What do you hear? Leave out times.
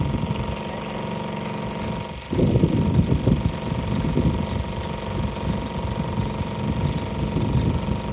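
Electric pressure washer running with a steady hum, its lance spraying water onto a rendered wall, with irregular low rumbles over it.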